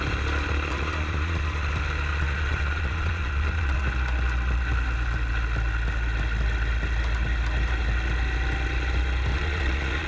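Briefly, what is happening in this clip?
A vehicle's engine running at steady speed with a constant low rumble, heard from a camera mounted on the outside of the moving vehicle. The engine pitch drifts slowly up and down.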